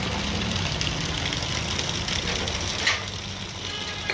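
Steady outdoor noise on a waterlogged street: a hiss over a low rumble, with a short tick about three seconds in and another near the end.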